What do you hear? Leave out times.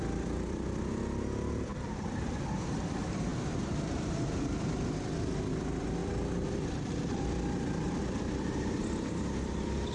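Go-kart engine running close by.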